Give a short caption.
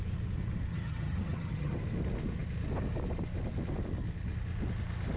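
Ford 3000's 2.9-litre three-cylinder diesel engine idling steadily.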